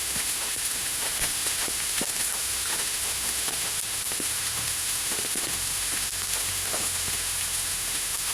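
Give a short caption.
Light rain falling steadily.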